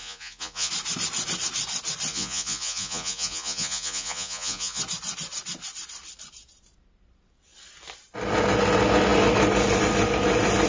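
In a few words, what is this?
file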